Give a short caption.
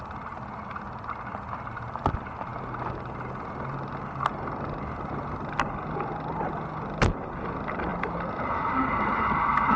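Fat-tire electric bike being ridden on asphalt: a steady whir from the motor and tires over a low rumble, with scattered sharp knocks and clicks from bumps.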